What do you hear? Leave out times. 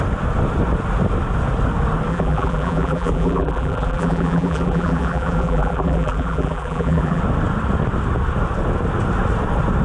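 Wind rushing over the microphone of a camera on a racing bicycle moving at speed, mixed with tyre and road rumble.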